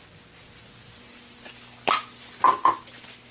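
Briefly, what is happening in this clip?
A few light clicks and knocks from a spray adhesive can being handled and set down on a plywood workbench.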